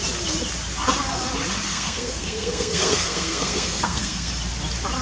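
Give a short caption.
Outdoor ambience with a few short, pitched calls of domestic fowl clucking in the background.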